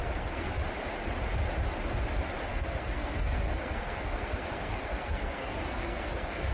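Fast river current rushing steadily, with uneven low rumbling from wind on the microphone.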